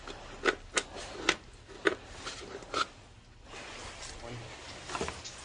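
Mostly quiet, with a few faint, scattered light taps and clicks at the engine's coolant drain plug and plastic catch bucket while the coolant drains.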